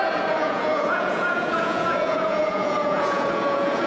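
Several people shouting in long, drawn-out calls that overlap, echoing in a large sports hall.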